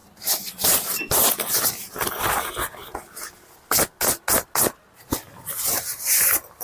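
Tent fabric rustling and flapping as the tent is held up and shaken out, with a quick run of sharp flaps about halfway through.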